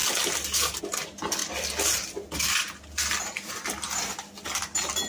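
Baking paper crinkling and rustling in repeated bursts as it is peeled off the sides of a baked loaf.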